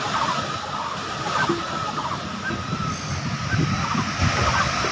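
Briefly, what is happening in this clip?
Waterfall cascading down tiered limestone terraces: a steady rush of water.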